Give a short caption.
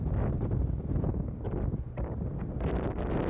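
Wind buffeting the microphone: a loud, gusty rumble that rises and falls unevenly.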